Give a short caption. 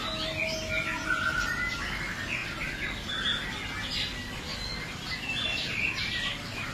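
Many white-rumped shamas (murai batu) calling and singing together in a colony breeding aviary: a steady chorus of overlapping chirps and short whistled phrases, some sliding in pitch, over a faint low background hum.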